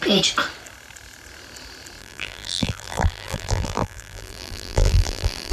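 A brief vocal sound just after the start, then a lull. From about two and a half seconds in come a few sharp light knocks and clicks, then low handling rumbles from a handheld phone, as crossed pencils on paper on a wooden desk are adjusted by hand.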